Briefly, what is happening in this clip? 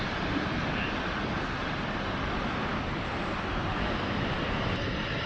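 Steady rushing of ocean surf breaking on a rocky shore, mixed with wind on the microphone.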